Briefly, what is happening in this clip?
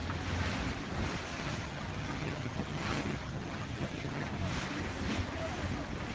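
Motorboat running across choppy open water: wind buffeting the microphone, and the wake rushing and splashing along the hull.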